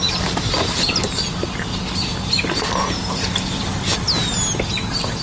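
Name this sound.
bird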